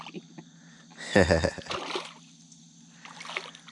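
A hooked spotted bass splashing at the water's surface near the end, over a steady low hum. A short, loud burst of sound comes a little over a second in.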